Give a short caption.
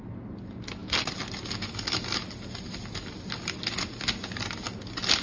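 Crinkling of a Knorr Sinigang mix seasoning sachet as it is handled and its powder is shaken out.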